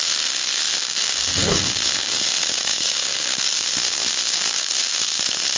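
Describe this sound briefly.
MIG welding arc from a Lincoln Electric PowerMIG 260 laying a bead on quarter-inch carbon steel with .035 SuperArc wire at 21 volts: a steady, fast crackle over a hiss.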